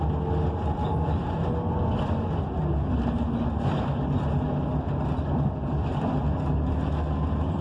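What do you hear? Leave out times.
Cabin noise of a 2008 NABI Metro 45C city bus under way: its Cummins Westport ISL G natural-gas engine and Allison B400R automatic transmission running, with road noise.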